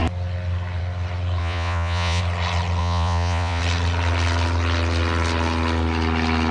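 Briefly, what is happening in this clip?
Light propeller training plane flying over the airfield, its engine and propeller giving a steady drone that slowly rises and falls in pitch.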